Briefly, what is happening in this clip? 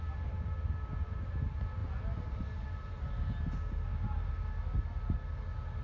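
A pair of SRT diesel-electric locomotives built by CRRC Qishuyan (QSY) running away down the track: a low engine rumble with a few steady whining tones above it, slowly fading as they recede.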